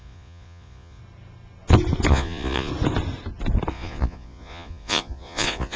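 Handling noise from a laptop being moved on the floor: a sudden clatter of knocks, bumps and rubbing on its built-in microphone starting about one and a half seconds in and lasting a couple of seconds, then two sharp clicks close together.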